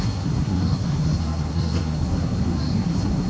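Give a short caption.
Outdoor background: a steady low rumble throughout.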